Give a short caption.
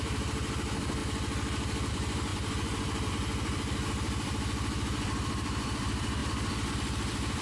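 Vertical band sawmill running steadily.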